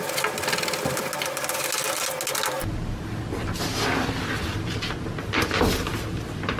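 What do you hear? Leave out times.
Gloved hands rubbing and wiping a drill's rubber power cord: a dense run of rapid scrubbing rustles with small clicks.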